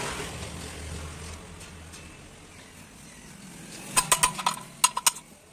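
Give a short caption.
A low rumble that swells and slowly fades.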